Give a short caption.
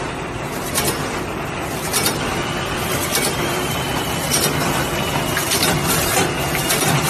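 XY GU 388 automatic facial tissue cube-box packing machine running: a steady mechanical hum with a thin high whine, broken by frequent sharp clacks from its moving parts.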